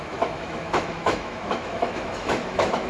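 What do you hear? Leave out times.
Green HÉV suburban electric train rolling past.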